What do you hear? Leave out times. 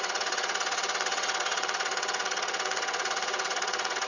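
Cine film projector running: a steady mechanical whirr and clatter of the motor and film transport, with a constant hum and no change in speed.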